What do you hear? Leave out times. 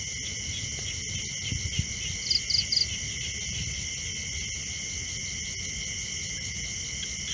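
Chorus of insects, crickets, a steady layered high-pitched shrill.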